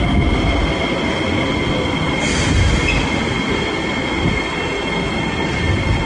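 C151 metro train departing a station platform: a steady low rumble with a steady high whine, and a short hiss about two seconds in.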